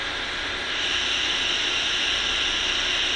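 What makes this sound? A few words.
background noise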